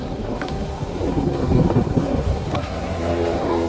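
A vehicle engine running with a steady low hum, its even hum growing stronger about three seconds in, with a few faint ticks.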